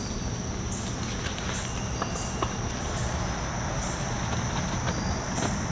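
Insects trilling steadily in a high, even pulse, with scattered light clicks and knocks from a hunter's gear as he climbs down a tree stand.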